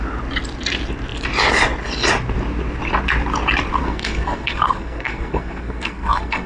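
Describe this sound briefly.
Close-up eating sounds: biting and chewing sauce-coated fried chicken drumsticks, with many short wet clicks and smacks throughout. A few longer hiss-like noises stand out.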